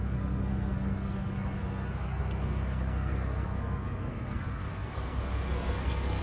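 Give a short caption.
The truck's 5.9 Cummins inline-six diesel idling steadily.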